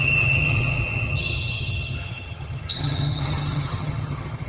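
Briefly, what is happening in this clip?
Volleyball being played in an echoing sports hall.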